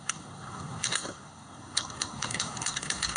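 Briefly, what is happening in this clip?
Small metallic clicks from a Jennings J-22 .22 pocket pistol being unloaded by hand, its magazine taken out and its slide worked.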